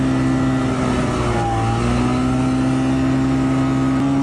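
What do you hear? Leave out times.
Small plane's engine and propeller running at high power, heard from inside the cockpit. Its pitch dips and rises again several times as the throttle is worked.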